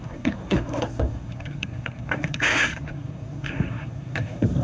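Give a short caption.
Small hard objects handled and set down on a desk cutting mat.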